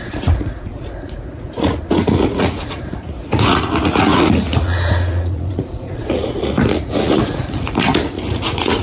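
A cardboard shipping box being opened by hand: tape and cardboard tearing and scraping in irregular spells, with a few sharp clicks in the second half.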